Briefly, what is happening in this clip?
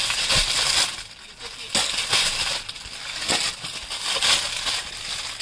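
Clear plastic saree packaging crinkling and rustling as it is handled.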